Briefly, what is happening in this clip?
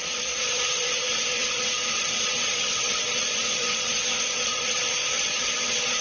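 Bandsaw sawmill running steadily with a constant high whine while the log sits on the carriage, not yet cutting.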